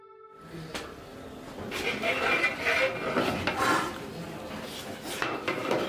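A long metal ladle stirring and scraping biryani rice in a large aluminium pot, with a few sharp metal-on-metal knocks about two-thirds of the way through.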